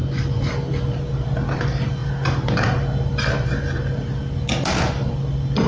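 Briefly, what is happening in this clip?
Knife cutting through a baked pizza in an aluminium baking pan, the blade scraping and knocking against the pan's metal in short, irregular strokes.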